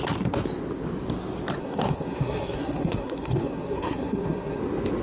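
A handful of light clicks and taps as the keyboard input cover of a Framework 13 laptop is pressed and settled onto the chassis, where magnets hold it; the sharpest clicks come about two and three and a half seconds in, over a steady low hiss.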